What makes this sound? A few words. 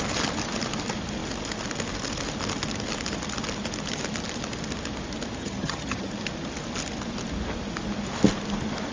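plastic bag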